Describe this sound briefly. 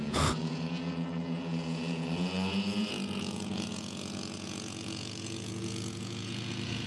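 Twin piston engines of a large radio-controlled DC-3 model running up to take-off power.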